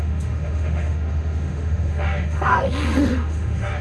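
A steady low background rumble, with a woman speaking a few words briefly in the second half.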